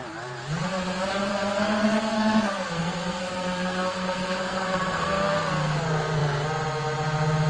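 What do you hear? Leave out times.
iFlight Titan DC5 5-inch FPV quadcopter's motors and propellers whining, picked up by the onboard Air Unit.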